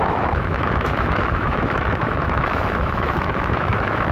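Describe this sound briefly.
Steady rushing noise of wind and water on a moving tour boat.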